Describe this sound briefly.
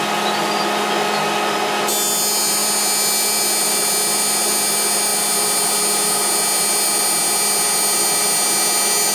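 AC TIG welding arc on aluminum buzzing steadily.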